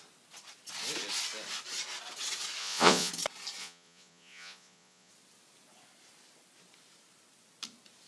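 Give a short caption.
Foam packing inserts and cardboard rubbing and scraping as an iMac is pulled out of its box, in several noisy stretches with three sharp knocks.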